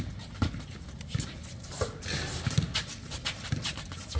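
Irregular thumps of a basketball bouncing and players' footsteps on a hard outdoor court, with a few sharper scuffs and clicks among them.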